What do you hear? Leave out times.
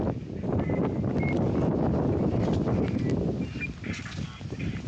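Wind buffeting the microphone: a loud, gusting rumble that rises and falls unevenly.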